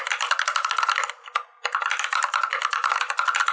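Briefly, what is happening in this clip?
Continuous fast typing on a NovelKeys NK65 aluminium-case mechanical keyboard with lubed and filmed NovelKeys Cream linear switches, lubed stock stabilizers, a silicone dampening sheet and PBT keycaps. It is a dense run of keystrokes broken by a few brief pauses.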